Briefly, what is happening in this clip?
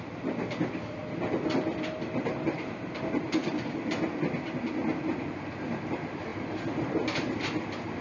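Interior running noise of a 205 series electric commuter train's motor car with Toyo Denki IGBT VVVF traction equipment: a steady rumble of wheels on track with irregular clicks of the wheels passing rail joints.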